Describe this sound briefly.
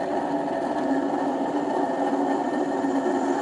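Bench drill press running with a twist bit cutting through a steel bar.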